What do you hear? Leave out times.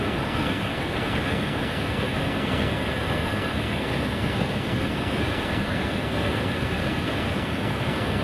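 Tour helicopter in flight heard from inside the cabin: a loud, steady rush of engine and rotor noise with a steady high whine running through it.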